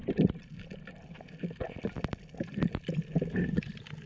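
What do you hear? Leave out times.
Underwater sound through a GoPro's waterproof housing: muffled gurgling water movement with many scattered clicks and knocks.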